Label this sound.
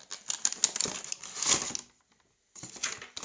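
plastic packaging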